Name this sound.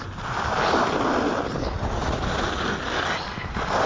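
skis on snow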